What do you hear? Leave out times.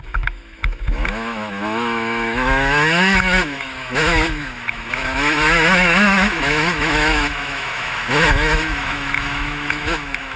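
Suzuki RM125 125 cc two-stroke motocross bike's engine under hard riding, its pitch sweeping up and down again and again as the throttle is opened and gears are changed.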